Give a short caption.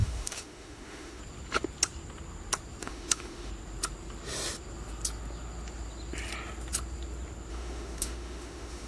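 Mouth sounds of a person eating raw honeycomb: scattered, irregular wet smacks and clicks of chewing and lip-smacking. A steady high-pitched whine runs underneath.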